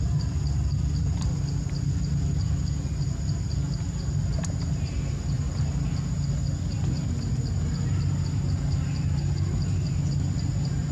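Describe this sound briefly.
Forest insects calling steadily: a fast, evenly pulsed chirping and a continuous high buzz, over a steady low rumble. A couple of faint clicks come early on.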